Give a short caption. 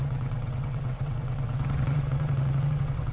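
1954 Vincent V-twin motorcycle engine idling as it warms up after a cold start, swelling briefly louder several times.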